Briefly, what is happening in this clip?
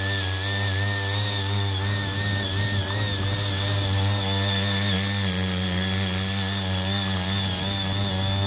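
CY80 walk-behind power tiller's small engine running steadily under load as its rotary tines churn through cloddy soil, its pitch wavering slightly as the load changes.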